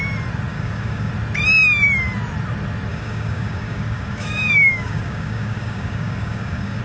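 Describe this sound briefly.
Very young kitten mewing.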